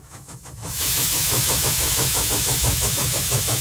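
A steady hiss with a fast, even pulsing under it, fading in over the first second.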